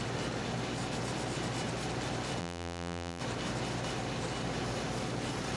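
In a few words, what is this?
pencil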